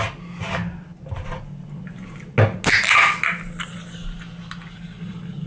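A can of carbonated soft drink being opened: a sharp click of the pull tab about two and a half seconds in, followed at once by a short fizzing hiss.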